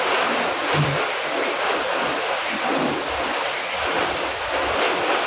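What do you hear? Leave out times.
Heavy rain pouring down steadily on pavement, garden plants and the porch roof, a dense even hiss of falling water.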